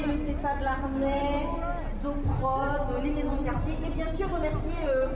Poitiers, Central Place - Carnival, Tombola
Small town carnival in preperation